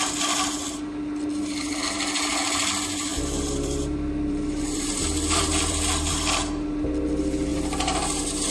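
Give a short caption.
Hollowing tool scraping and cutting inside a spinning olive-root hollow-form vase on a wood lathe, a rasping hiss that stops and restarts several times as the tool is eased in and out, over the steady hum of the lathe.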